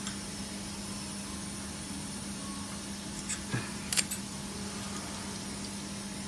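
Steady low hum from the ACF/COF bonding machine, with a few light metal clicks a little past halfway as the quartz bar holder's levelling screw is adjusted with a hex key.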